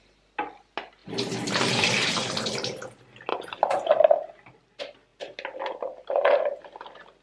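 Soaked chickpeas and their water poured from a plastic jug through a plastic sieve into a stainless steel sink: a gush of water splashing for about a second and a half, then the drained chickpeas rattling and knocking against the plastic sieve and jug.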